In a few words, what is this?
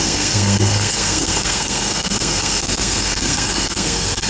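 dental suction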